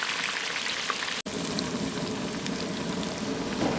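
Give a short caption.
Frozen tater tots sizzling and bubbling hard in deep oil in a cast-iron pot.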